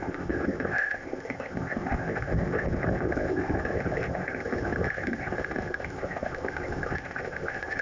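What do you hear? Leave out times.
Steady rushing water noise picked up underwater by a camera.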